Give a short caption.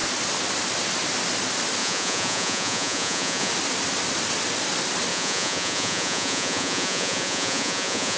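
Waterfall cascading over mossy rock ledges: a steady, even rush of falling water that does not change.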